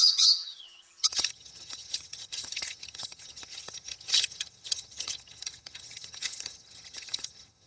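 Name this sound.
bird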